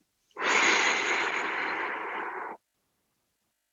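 A man's long breath out through the mouth, about two seconds, starting about half a second in and trailing off, from the effort of a fast high-knee march.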